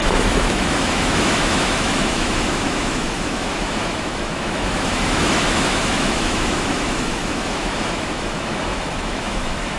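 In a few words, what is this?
ambient noise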